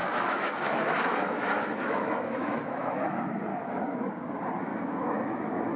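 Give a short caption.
Jet engine roar of four F-16 Fighting Falcons flying in tight formation overhead, falling in pitch as they pass.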